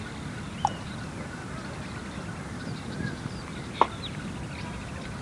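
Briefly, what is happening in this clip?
Open-air ambience.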